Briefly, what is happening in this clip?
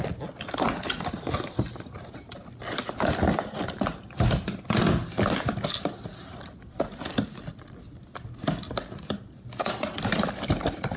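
Toy packaging handled by hand: cardboard box flaps torn and crinkled, with scattered clicks and knocks of the plastic toy and its cage.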